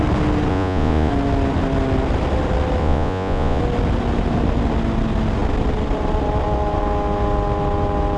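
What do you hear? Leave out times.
Kawasaki ZX-10R sportbike's inline-four engine accelerating hard.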